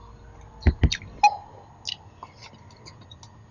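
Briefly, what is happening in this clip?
Close-miked eating sounds.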